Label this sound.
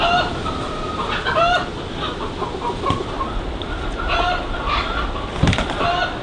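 chicken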